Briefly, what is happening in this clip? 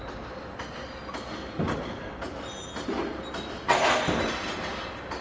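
Construction site ambience: a steady rumble of machinery under the clatter of metal objects being hit and dropped.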